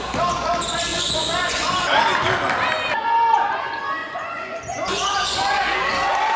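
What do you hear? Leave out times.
Basketball game sound in a gym: a ball bouncing on the court amid indistinct voices in a large hall.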